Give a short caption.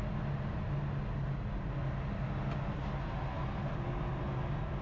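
Porsche 993 Cup's air-cooled flat-six engine heard from inside the cockpit.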